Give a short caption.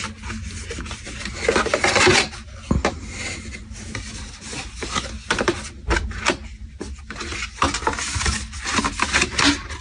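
Paper and cardboard packaging being handled: a folded paper leaflet rustling, and a cardboard box and insert scraping and sliding, with scattered taps and knocks.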